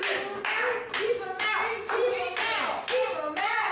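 Hands clapping in a steady rhythm, about two claps a second, with voices going on underneath.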